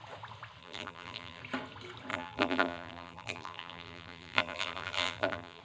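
Large metal slotted spoon scraping and clinking irregularly against a steel kadhai as deep-fried fritters are lifted out of hot oil, with the oil sizzling faintly.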